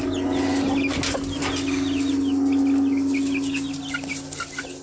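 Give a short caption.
Domestic hens clucking and calling, over a steady low hum.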